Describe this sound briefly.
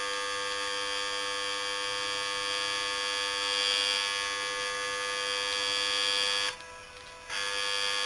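Electric motor of a Bulkon refrigerant compressor buzzing loudly. The motor is being run with no oil and its connecting rod has just broken.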